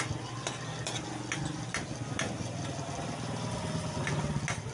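Metal spatula clacking and scraping against a wok while stirring garlic frying in oil, sharp clicks about twice a second at first, fewer near the end. A steady low hum runs underneath.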